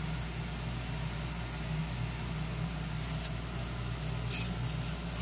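CB radio receiver with the squelch open between transmissions: steady static hiss over a low hum, with one faint click a little before three and a half seconds in.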